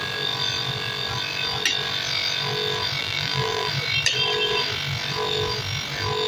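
Motor-driven grinding wheel running against the steel outer race of an old ball bearing, grinding it clean for reuse: a steady grinding that pulses about once a second, with two sharp ticks.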